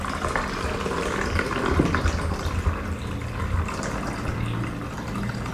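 Water poured from a jug into the plastic water tank of a drip coffee maker, a steady splashing fill.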